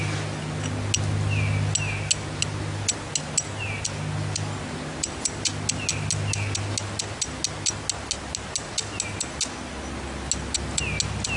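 Steel striker struck again and again against a locally found stone, flint-and-steel fashion, throwing sparks onto char cloth: sharp clicking strikes, a few spaced ones at first, then quick runs of about four a second broken by short pauses.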